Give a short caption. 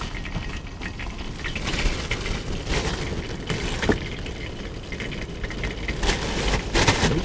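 Pieces of fish frying in oil in a pan: a steady sizzle with scattered crackles, and utensils clicking against the dishes now and then.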